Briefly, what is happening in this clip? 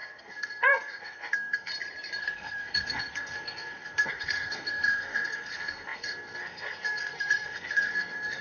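Rabbit-hunting hounds baying in the distance while running a rabbit's trail.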